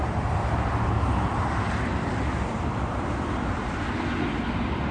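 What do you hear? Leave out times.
Airbus A350-900's Rolls-Royce Trent XWB turbofan engines at takeoff thrust as the jet leaves the runway and climbs out.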